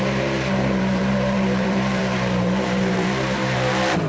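ATV engine held at high, steady revs as the quad churns through a mud hole; about four seconds in it passes close by and the pitch drops sharply.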